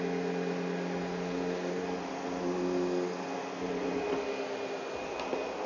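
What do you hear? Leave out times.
SEBO Essential G4 commercial upright vacuum running with its powerhead on low-pile commercial carpet: a steady motor hum with a thin high whine.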